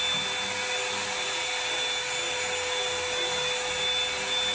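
Hot Tools One Step Blowout Volumizer hot-air brush running: a steady rush of blown air with a constant motor hum and a thin high whine.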